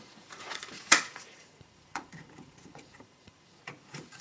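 A few sharp plastic clicks and lighter ticks as a DDR3 memory module is pushed into a desktop motherboard's memory slot and its retention clips snap shut. The loudest click comes about a second in.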